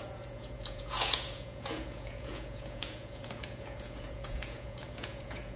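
A person eating nasi padang by hand close to the microphone: chewing and scattered small clicks from the mouth and fingers, with the paper wrapper rustling as the fingers gather rice. One louder crackle comes about a second in. A steady low hum runs underneath.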